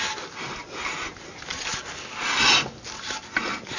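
Metal rasping and scraping strokes as the new CV axle's inner flange bolts are snugged down by hand, with one longer scraping stroke about two and a half seconds in and a sharp metallic click near the end.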